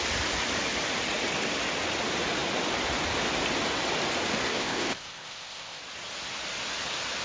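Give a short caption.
Waterfall cascading down a rock face: a steady rushing hiss of falling water.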